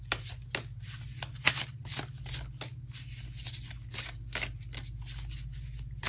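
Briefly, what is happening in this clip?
An Affirmators! affirmation card deck being shuffled by hand.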